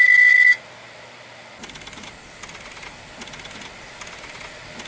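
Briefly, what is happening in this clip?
Failing hard disk drive.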